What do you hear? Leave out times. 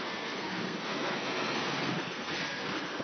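Storm-force wind and heavy rain rushing steadily, with the gusts buffeting the microphone.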